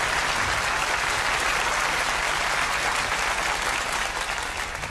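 Concert audience applauding, a dense steady clapping that thins out near the end.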